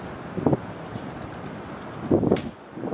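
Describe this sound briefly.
OTT-style flat-band catapult shot: soft handling rustles while the bands are drawn and held.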